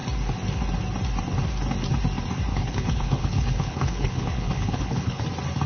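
KitchenAid Artisan stand mixer's motor running steadily, its spinning attachment kneading stiff pandan bread dough in the steel bowl.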